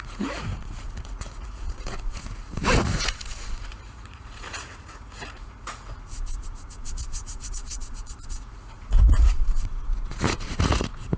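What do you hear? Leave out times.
Close-up rummaging sounds of someone searching a backpack for a first-aid kit.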